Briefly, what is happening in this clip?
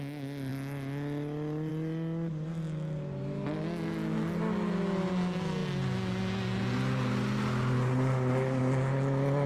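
A small hatchback race car's engine revving hard through a slalom course.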